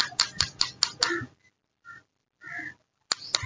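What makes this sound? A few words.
lollipops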